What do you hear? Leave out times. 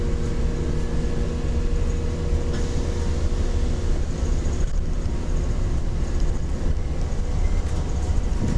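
Inside a carriage of a CAF Class 4000 diesel multiple unit, its underfloor diesel engine drones under power as the train pulls away.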